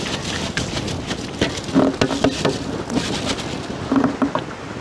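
Soaked basmati rice pouring from an aluminium bowl into boiling masala gravy in a large aluminium pot, a fine pattering hiss, followed by a few sharp knocks in two clusters, about 2 s and 4 s in.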